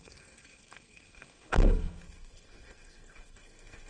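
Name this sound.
vehicle door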